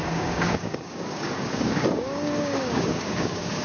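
Low rumble of a heritage electric tram moving off along its rails, with a brief rising and falling tone about two seconds in.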